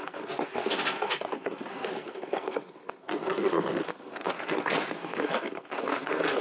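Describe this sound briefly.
Cardboard kit box being handled and slid open: scratchy cardboard rustling and scraping with many light taps and knocks.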